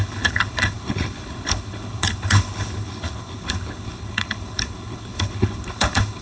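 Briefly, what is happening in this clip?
Irregular light clicks and taps of small plastic Lego bricks being handled, with a few sharper clicks standing out, over a faint steady low hum.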